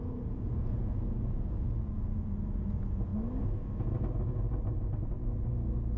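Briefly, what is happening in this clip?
Jaguar F-Type SVR's supercharged 5.0-litre V8 on the move. It is heard first at the quad exhaust tips, with two bursts of crackles and pops.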